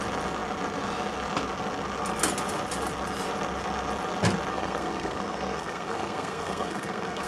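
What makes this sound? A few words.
welder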